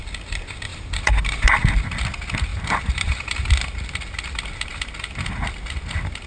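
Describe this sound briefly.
Low, uneven rumble of wind and movement on a body-worn action camera, broken by a few sharp pops of paintball markers firing.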